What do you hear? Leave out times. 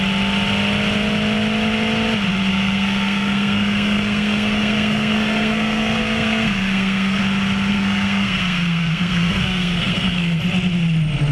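Formula Renault race car's four-cylinder engine at racing speed.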